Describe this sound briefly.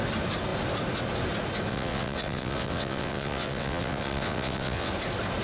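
MAN B&W MC-series two-stroke marine main diesel engine running.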